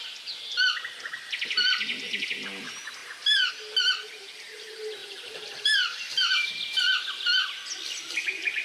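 Tropical forest birds calling together: short whistled notes that rise and fall, repeated about every half second, over fast rattling trills.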